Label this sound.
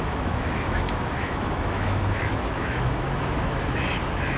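duck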